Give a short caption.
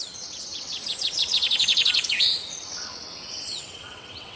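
Songbirds singing in woodland.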